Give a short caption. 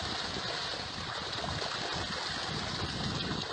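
Water churning and splashing at the surface of a river, with wind buffeting the microphone and a steady high hiss throughout.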